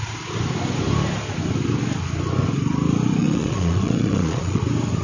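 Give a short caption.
Motorbike engine running as it rides through floodwater, over a steady hiss.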